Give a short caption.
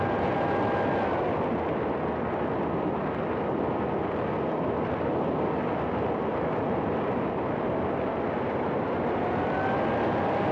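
RC model airplane's motor and propeller running in flight, heard from a camera on the fuselage.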